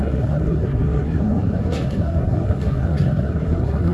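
Charter boat's engine running steadily as the boat travels under way, a loud low rumble with a couple of faint clicks about two and three seconds in.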